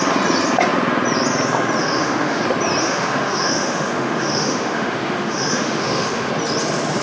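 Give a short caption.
Outdoor ambience.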